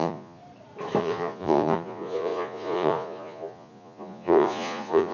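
Water splashing and sloshing in a plastic jug at a kitchen sink as raw chicken is rinsed, in irregular bursts with a few sharper splashes, the loudest about four seconds in.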